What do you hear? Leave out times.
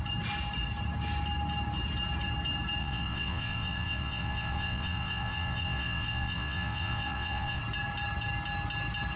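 Budd Rail Diesel Car approaching on its own diesel power, the engine rumble growing louder as it nears. A steady high whine runs throughout.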